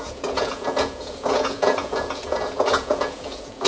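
Steel ladle scraping and stirring diced vegetables around a hot metal wok while stir-frying: a quick run of metal-on-metal scrapes, about three a second.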